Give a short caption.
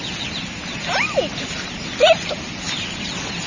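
Young chickens peeping: a run of quick, faint, high downward chirps.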